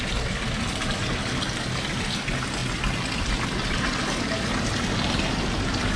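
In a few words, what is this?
fountain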